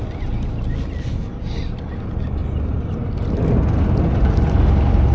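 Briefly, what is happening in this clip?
A small fishing boat's engine running under way.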